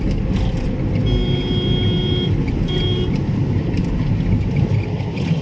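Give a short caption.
A car driving in traffic: steady tyre and engine noise.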